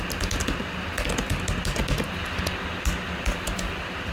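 Typing on a computer keyboard: a quick, irregular run of key clicks for about two seconds, then a few scattered clicks.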